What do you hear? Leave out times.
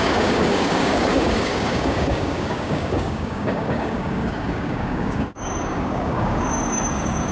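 Tosaden streetcar running on its rails: a steady rumble of wheels and running gear.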